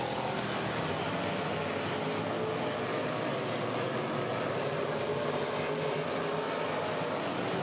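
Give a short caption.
Several dirt late model race cars' V8 engines running hard in a pack on a dirt oval. The engine pitch rises and falls as the cars go into and out of the turns.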